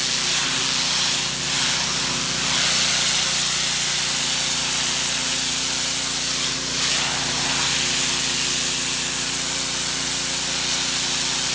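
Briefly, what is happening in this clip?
Pressure washer running steadily: the motor hums under the hiss of the turbo nozzle's jet spraying a brick wall and concrete.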